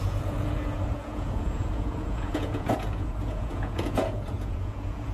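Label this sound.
heavy machinery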